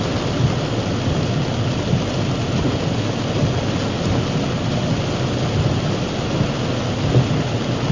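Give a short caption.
Heavy rain falling on a car's roof and windshield, heard from inside the car: a dense, steady patter with many small louder drop hits.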